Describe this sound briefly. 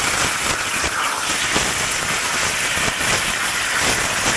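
TruCut CNC plasma table's torch cutting 3/16-inch steel diamond plate. The plasma arc makes a loud, steady, harsh hiss that starts suddenly as the arc strikes.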